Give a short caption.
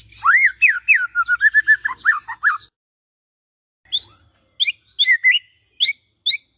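Male white-rumped shama (murai batu) singing: bursts of rapid whistled notes and quick downward sweeps.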